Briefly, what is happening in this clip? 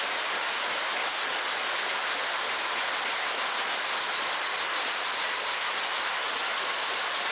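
Sawmill log frame saw running, a loud, steady, fast mechanical clatter of the reciprocating saw frame and feed rollers as a log is fed through.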